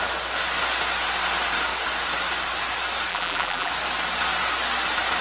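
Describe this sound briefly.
Table saw running and cutting a board, with a steady high whine over the cutting noise.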